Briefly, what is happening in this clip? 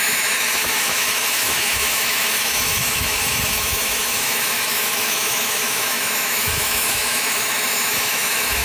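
Cutting torch hissing steadily as it pierces a bolt hole through the steel floor of a tractor loader bucket, throwing sparks.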